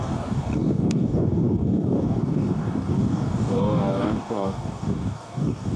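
Wind buffeting the camera microphone: a loud, steady, low rumble.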